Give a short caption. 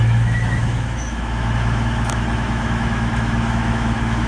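Diesel train engine running steadily and slowly getting louder.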